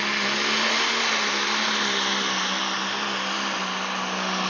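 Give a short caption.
Super/Pro Stock pulling tractor's turbocharged diesel engine at full power, dragging the weight sled.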